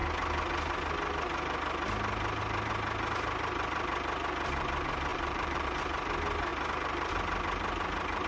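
Tractor engine running steadily with a low, knocking chug.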